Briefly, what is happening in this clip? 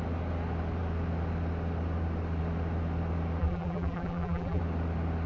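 Cessna 152's four-cylinder Lycoming O-235 engine and propeller running steadily in cruise flight, heard inside the cabin as a loud, even drone.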